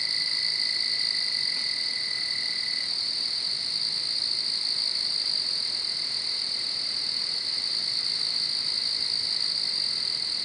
Recorded with a pair of DPA4060's into a Marantz PMD661
TX, USA, 26 October 2015